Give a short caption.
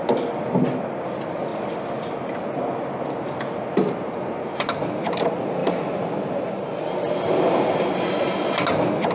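Assembly-line ambience over a steady background hum, with scattered sharp clicks and knocks of parts and plug connectors being handled on an electric scooter battery pack.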